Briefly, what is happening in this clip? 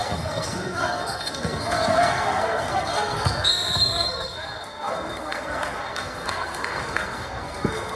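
Basketball game in a large gym: a ball bouncing on the hardwood floor amid indistinct voices of players and spectators, echoing in the hall.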